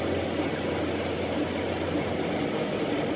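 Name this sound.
hobbing machine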